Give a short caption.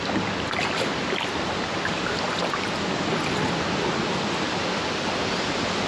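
Kayak paddle strokes in lake water: short splashes and drips from the blade over a steady wash of water.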